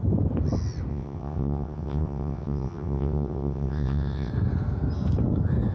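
Seabirds calling: a short call about half a second in and longer, drawn-out calls near the end, over a steady low rumble.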